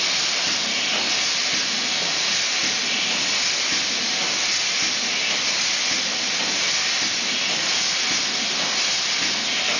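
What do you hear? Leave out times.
Steady hiss like rushing air, with no clear rhythm or separate clacks, from a running Freemantle semi-automatic sleeving machine.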